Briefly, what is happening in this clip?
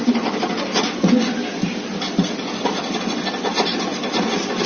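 Marker pen writing on paper: faint, irregular scratching strokes as words are written out by hand.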